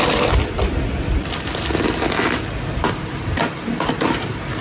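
Hands handling packaging: a plastic snack bag rustling, then a small cardboard box being opened, with scattered clicks, scrapes and rustles of cardboard and paper.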